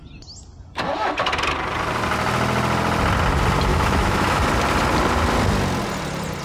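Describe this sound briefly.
Engine sounds cut in and out with the edits.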